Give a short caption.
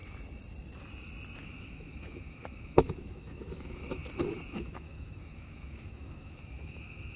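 Night chorus of crickets and other insects: a continuous high-pitched trill.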